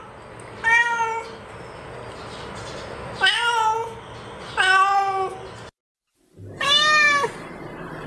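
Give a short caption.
Orange-and-white domestic cat meowing over and over.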